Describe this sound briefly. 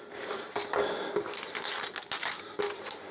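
Handling noises: a tablet and its packaging being moved about on a wooden table. Soft rustles first.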